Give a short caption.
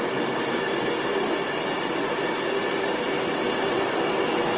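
Avanti West Coast Class 390 Pendolino electric multiple unit running slowly past the platform.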